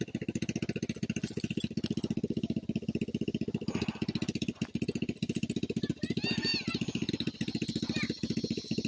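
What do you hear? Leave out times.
Four-wheeler (ATV) engine idling steadily, a low, even, rapidly pulsing run.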